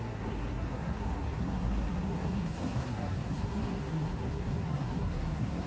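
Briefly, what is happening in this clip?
Class 798 Uerdingen railbus with its underfloor Büssing diesel engine running.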